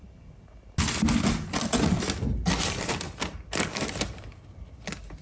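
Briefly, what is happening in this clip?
Paper rustling and crinkling in a run of short bursts as a folded paper card and the tissue paper under it are handled.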